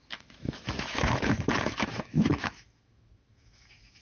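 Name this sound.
packaging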